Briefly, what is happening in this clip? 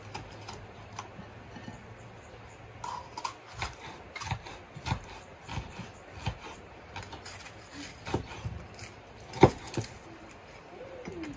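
Kitchen knife slicing bell peppers on a wooden cutting board.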